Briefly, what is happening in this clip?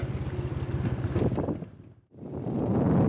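Vehicle engine running steadily on the move, with road noise.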